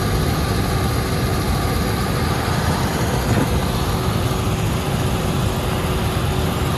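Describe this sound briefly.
Ford police SUV idling steadily at close range, a constant low engine hum with a faint steady whine over it.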